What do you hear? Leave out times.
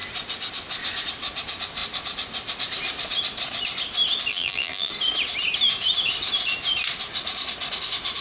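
Live-steam Spur IIm garden-railway freight train running, with rapid, regular clicking of its wagons' wheels on the track.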